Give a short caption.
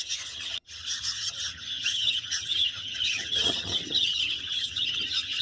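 Many budgerigars chirping and chattering together in a dense, unbroken high-pitched chorus.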